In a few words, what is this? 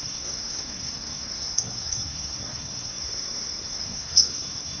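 insects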